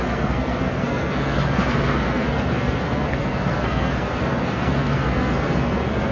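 Engines of a 21 m coast guard survey boat running at speed, a steady low drone, over the rush of its bow wave and wake through choppy water, with some wind on the microphone.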